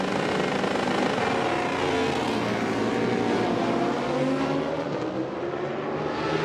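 A pack of superbike race motorcycles revving hard and accelerating together, many engine notes rising in pitch at once and climbing again through the gears.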